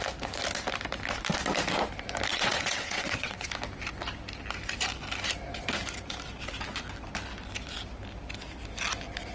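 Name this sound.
plastic wrapper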